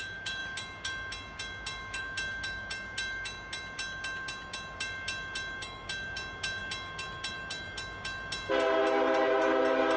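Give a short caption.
Railroad crossing bell ringing with a rapid, steady ding while a train approaches, a faint low rumble underneath.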